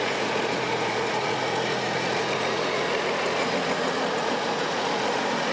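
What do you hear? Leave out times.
Two-stroke twin engine of a 1988 Kawasaki JS550 stand-up jet ski idling steadily, running well after its carburettor and fuel tank were flushed.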